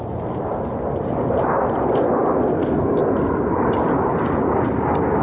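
An airplane flying low overhead. Its rushing engine noise swells about one and a half seconds in and stays loud.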